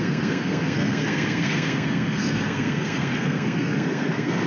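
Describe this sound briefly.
Freight train's intermodal well cars rolling past at a steady pace.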